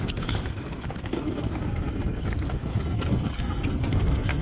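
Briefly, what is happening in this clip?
Wind buffeting a chest-mounted GoPro's microphone as a mountain bike rolls down a leaf-covered, rocky trail, with frequent sharp clicks and rattles from the bike over rough ground.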